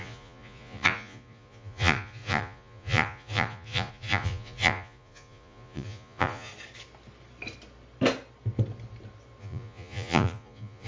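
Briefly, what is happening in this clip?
Kitchen knife slicing carrot and zucchini on a wooden cutting board.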